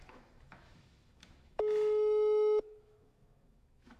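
Telephone ringback tone of an outgoing call that is waiting to be answered: one steady beep about a second long, about two seconds in.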